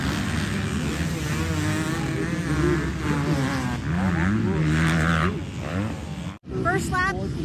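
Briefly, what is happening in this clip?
Several motocross dirt bikes racing on a dirt track, engines revving up and down as they pass, jump and change gear.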